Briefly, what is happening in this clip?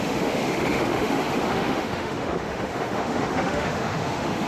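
Rough sea surf breaking and washing up a sandy beach: a steady rush of breaking water, with wind buffeting the microphone.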